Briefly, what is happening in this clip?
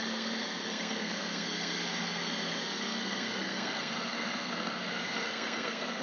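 Bullet mixer grinder's motor running steadily, its chopper-bowl blade kneading flour and water into chapati dough.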